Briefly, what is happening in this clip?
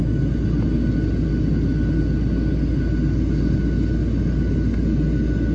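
Jet airliner cabin noise in flight: a steady low drone of the engines and rushing airflow, with a faint steady high whine above it.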